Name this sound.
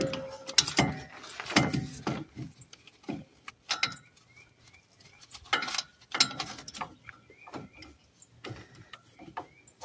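metal tools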